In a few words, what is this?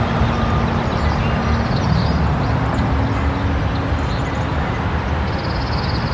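bird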